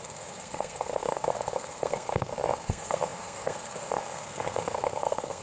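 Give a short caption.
Fireworks display heard from a distance.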